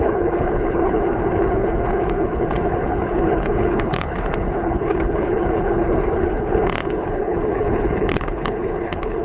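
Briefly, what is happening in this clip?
Steady rush of wind and tyre noise from a road bike rolling along a paved path, heard through a handlebar-mounted camera. Scattered sharp clicks and knocks as the bike and mount jolt over bumps in the pavement.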